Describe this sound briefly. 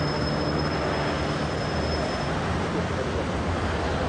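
Steady low rumble of outdoor traffic noise.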